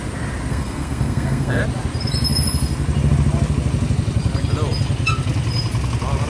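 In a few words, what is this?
truck engine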